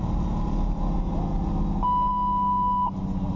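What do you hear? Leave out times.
2003 Pierce Dash fire truck's diesel engine and road noise while driving at steady speed.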